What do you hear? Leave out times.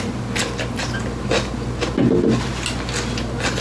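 A person chewing with the mouth close to the microphone, making faint wet clicks and smacks scattered throughout.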